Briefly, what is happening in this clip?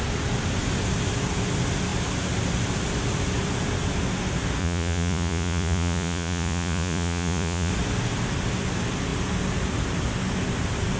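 Water pouring over a low-head dam, a steady rushing noise that does not change.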